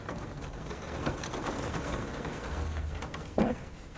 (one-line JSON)
{"title": "Poschiavo, Eintritt in die Kirche", "date": "2011-07-17 15:10:00", "description": "Regen Regen Eintritt Kirche Ruhe", "latitude": "46.33", "longitude": "10.06", "altitude": "1015", "timezone": "Europe/Zurich"}